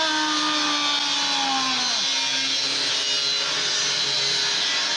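Angle grinder cutting through sheet metal, a loud, steady hissing screech. A man's shout carries over it for the first two seconds, sliding down in pitch and breaking off.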